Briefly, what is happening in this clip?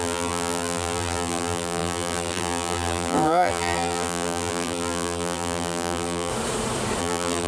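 Honey bees buzzing steadily around an open hive during an inspection, with scattered sharp clicks and knocks as frames are worked.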